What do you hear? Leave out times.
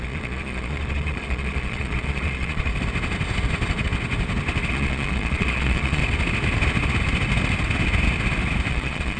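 Honda Ruckus 49cc four-stroke scooter running on the move, its engine mixed with a steady rush of wind and road noise.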